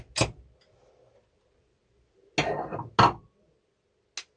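Metal turbine parts being tapped and handled on a workbench: two quick sharp taps, then a short rattle followed by one hard knock about three seconds in, and a light click near the end.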